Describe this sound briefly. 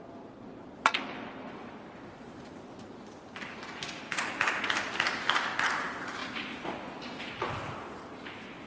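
Snooker balls.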